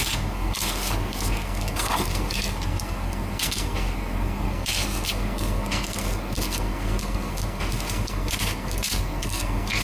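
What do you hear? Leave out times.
Metal spatula scraping and clicking against a foil-lined baking tray of roasted sweet potato wedges, with the foil crinkling, in irregular bursts over a low steady hum.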